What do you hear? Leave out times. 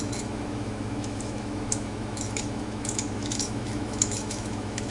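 Small metal flashlight parts clicking and clinking as they are handled and fitted into the turned wooden body, in scattered light taps.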